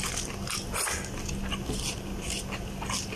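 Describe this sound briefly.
Close-up chewing of nasi kandar rice and fried chicken eaten by hand: irregular crunchy, wet mouth clicks and smacks, with a faint steady hum underneath.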